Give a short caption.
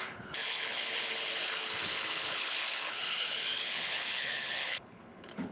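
Power drill drilling into the bottom of a copper steeple finial.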